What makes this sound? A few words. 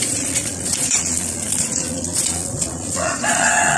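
rooster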